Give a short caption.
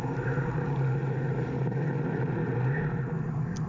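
A boat's outboard engine running steadily, heard as a low hum through the water by an underwater camera as it is raised.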